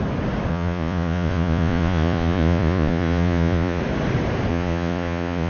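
Ocean surf washing onto a sandy beach: a steady rush of noise that swells a little around the middle.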